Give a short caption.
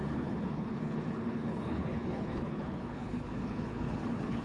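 Alexander ALX300 single-decker bus heard from inside while under way: a steady engine drone and road noise, with the high whine of its Voith automatic gearbox.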